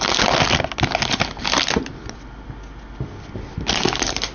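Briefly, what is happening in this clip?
The foil wrapper of an Upper Deck Artifacts hockey card pack being torn open and crinkled by hand. There are a few light clicks first.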